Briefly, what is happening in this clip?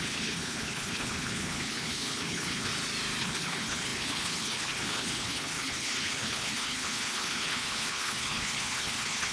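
Airless spray gun spraying roof coating onto corrugated metal: a steady, loud hiss. A machine runs steadily underneath it.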